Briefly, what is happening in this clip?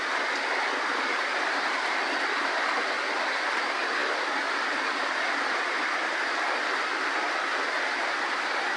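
Heavy typhoon rain pouring steadily onto leaves and wet ground, a dense, even hiss with no breaks.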